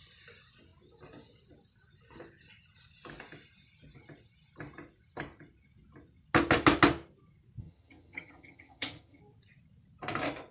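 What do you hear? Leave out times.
Silicone spatula scraping and knocking against a nonstick frying pan as a thick cooking mixture is stirred, over a steady high hiss. Soft strokes come throughout.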